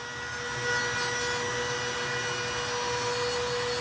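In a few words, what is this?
router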